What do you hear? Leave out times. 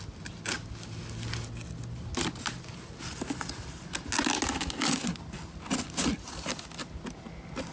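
A large cardboard shipping box being handled and cut open.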